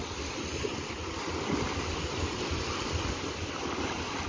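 Small sea waves breaking and washing up onto the shore in a steady wash, with wind buffeting the microphone.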